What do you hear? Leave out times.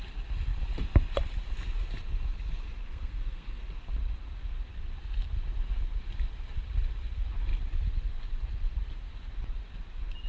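River water rushing steadily over a shallow riffle, with wind rumbling on the microphone.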